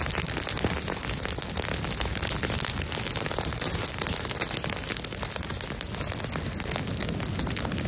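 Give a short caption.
Dry leaf litter and grass crackling with many irregular sharp snaps as it burns, mixed with the crunch of steps through the dry leaves.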